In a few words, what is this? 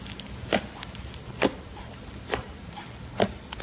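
slime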